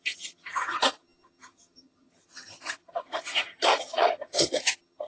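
Planner sticker sheet and paper rustling and crinkling as they are handled, in short irregular bursts.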